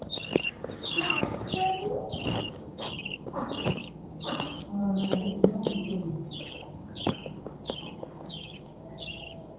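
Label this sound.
budgie chicks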